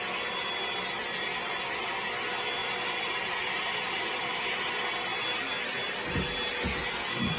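Hot air brush (blow-dryer brush) running steadily: a constant rush of blown air with a thin high whine.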